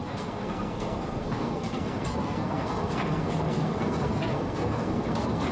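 Subway station escalator running: a steady mechanical rumble with irregular light clicks and clatter from the moving steps, growing a little louder.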